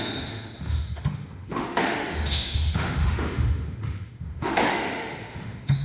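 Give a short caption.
Squash rally.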